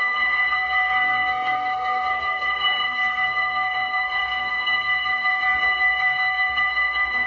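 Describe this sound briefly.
Level-crossing warning bell ringing in a rapid, even pulse, warning of an approaching train.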